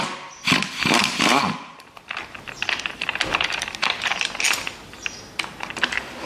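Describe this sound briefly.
Socket wrench on a long extension undoing the bolts of a Mitsubishi 4B10 engine's upper oil pan, with bursts of ratchet clicking and metallic rattling.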